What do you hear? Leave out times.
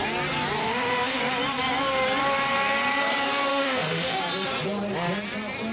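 Several 1/5-scale RC trucks' small two-stroke gas engines buzzing together, their pitches rising and falling as they rev up and back off around the track.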